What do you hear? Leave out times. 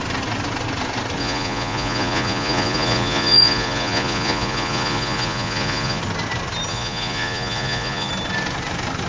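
A 1927 Renault NN rolling slowly down a steel ramp: a faint low rumble of the car.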